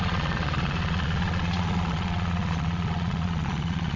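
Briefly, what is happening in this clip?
Yanmar two-wheel hand tractor's single-cylinder diesel engine running steadily under load as it plows a flooded rice paddy.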